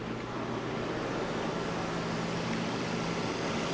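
2007 Volvo S40's 2.4-litre inline five-cylinder engine idling steadily, growing a little louder in the first second as the open engine bay is approached.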